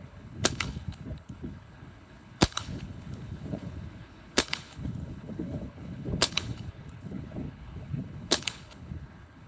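Five shots from a Benjamin Wildfire .177 PCP air rifle, about two seconds apart, each a sharp crack followed by a faint tick or two. Gusty wind rumbles on the microphone throughout.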